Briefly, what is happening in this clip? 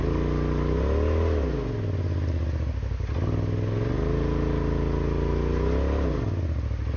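Polaris RZR side-by-side engine revving up and down again and again under load as it crawls up a steep rock slab.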